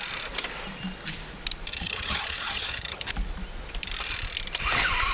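Spinning reel buzzing in a few short bursts, each about a second long, while a hooked lake trout is played on a bent rod: the drag is letting out line as the fish runs.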